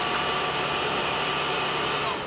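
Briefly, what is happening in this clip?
MSI Fuzzy 945GM1 car PC powering on. A few clicks.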